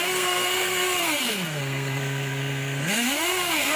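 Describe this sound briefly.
Small two-stroke nitro glow engine, a Force AS21 .21 (3.5 cc) in a 1/8-scale Ansmann Virus buggy, revved over and over from idle: quick blips and longer pulls held at high revs before dropping back.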